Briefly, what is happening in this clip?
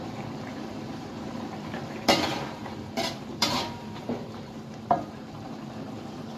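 Tauco fish stew simmering with a steady low sizzle in an aluminium wok.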